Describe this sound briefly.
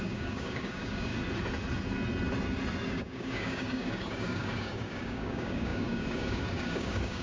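Double-stack intermodal freight train's well cars rolling past: a steady, loud rumble of wheels on rail with clickety-clack over the joints.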